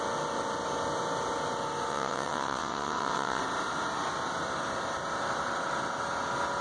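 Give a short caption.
Big 100-ton split-system air-conditioning compressors running in their machine room.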